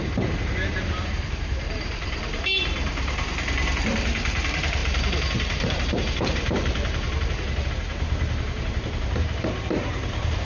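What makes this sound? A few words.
hammer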